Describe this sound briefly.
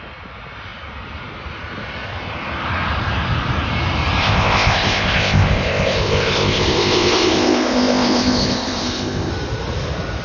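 Twin-engine jet airliner on final approach flying low overhead.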